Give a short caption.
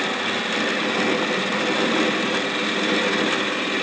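Wood lathe running while a turning tool cuts the face of a spinning wooden disc: a steady hiss of cutting over the lathe's hum.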